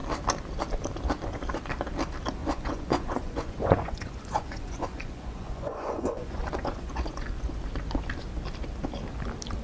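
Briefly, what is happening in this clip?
Close-miked eating: wet chewing and biting of perilla-seed sujebi dough pieces and vegetables from the soup, with a run of small mouth clicks.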